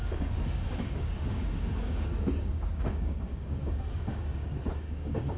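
Passenger train running, heard from an open coach doorway: a steady low rumble with irregular clicks of the wheels over rail joints and points.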